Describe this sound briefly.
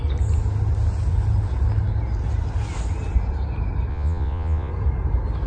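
Outdoor field ambience: small songbirds chirping, with a few runs of rapid trilling notes, over a steady low background rumble.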